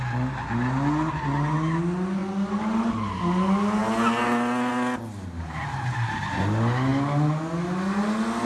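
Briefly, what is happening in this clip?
Mazda RX-7 (FC) drift car's rotary engine revving hard, climbing and dropping back over and over as the car slides in circles on wet asphalt, with tire squeal and spray underneath.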